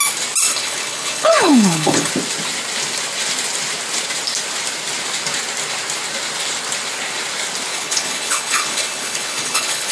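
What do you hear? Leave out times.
A squeaky dog toy being chewed by toy poodles.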